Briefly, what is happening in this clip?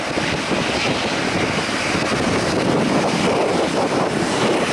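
Boeing 737-800 jet engines (CFM56-7B turbofans) running at low taxi power as the airliner turns on the runway and lines up, a steady even rush with no change in power.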